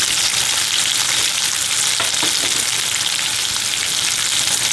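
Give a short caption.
Breaded chicken breasts shallow-frying in about a quarter inch of hot oil in a cast iron skillet: a steady sizzle with many small pops and crackles.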